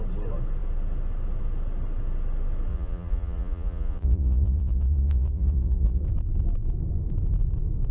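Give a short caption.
Steady engine and road noise inside a moving car, recorded by a dashcam, in two clips.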